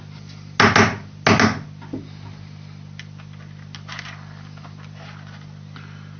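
Small machined steel parts and screws clattering as they are handled and set down: two quick rattling clatters about half a second in, then a few faint clicks.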